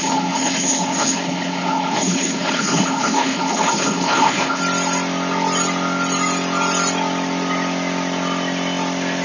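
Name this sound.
spray gun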